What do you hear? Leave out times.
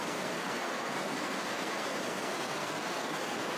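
Ardèche river in flood after heavy rain, its high, fast water rushing steadily through rapids.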